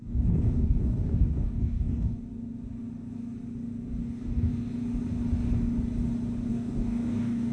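After half a second of silence, a John Deere self-propelled forage harvester with a 692 row header runs under load, cutting and chopping standing wheat for silage: a steady machine drone with a strong constant hum. Wind rumbles on the microphone.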